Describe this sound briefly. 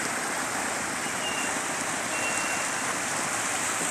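Steady rushing of water flowing in a concrete river channel, with two faint short high whistles.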